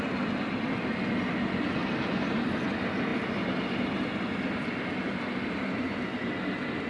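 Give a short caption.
A passing train rolling on rails.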